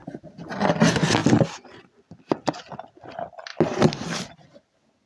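Rustling and scraping handling noise with a few sharp clicks, in two bursts, as the recording phone is moved about and covered.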